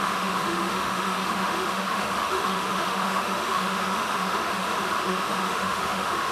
Derriaghy Riverpath Park, Dunmurry, Belfast, Lisburn, Reino Unido - Twinbrook Manhole
Small water stream running underground Twinbrook river path